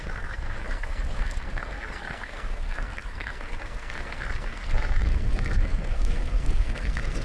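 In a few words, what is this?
rushing water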